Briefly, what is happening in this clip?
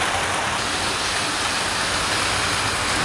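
OO gauge model train, an LNER A3 locomotive hauling a rake of teak coaches, running on the track: a steady noise of the motor and wheels on the rails.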